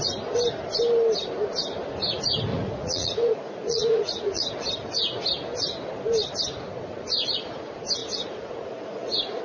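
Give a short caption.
Birds chirping.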